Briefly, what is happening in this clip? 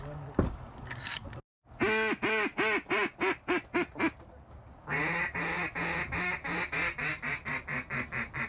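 Hand-blown duck call sounding in three runs of quacking notes, the last a faster string of short notes.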